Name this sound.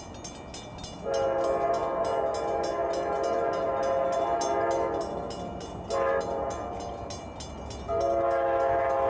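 train horn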